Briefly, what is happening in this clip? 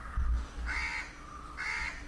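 Crows cawing.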